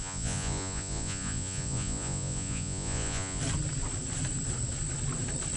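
Steady high-pitched drone of an insect chorus in summer woodland, with faint footsteps on a dirt trail.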